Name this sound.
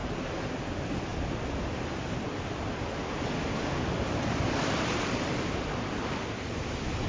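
ocean waves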